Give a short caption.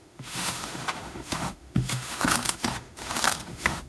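Thick fluffy slime kneaded and squeezed by hand: a dense run of crackling and popping with tearing sounds as the slime is pulled apart and pressed together.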